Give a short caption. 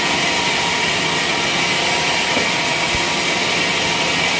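Band sawmill blade cutting lengthwise through a waru (sea hibiscus) log: a steady, high-pitched rasp of the blade in the wood, with the mill running under load, unbroken throughout.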